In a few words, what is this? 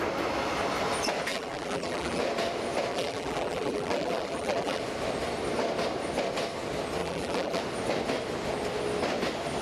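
train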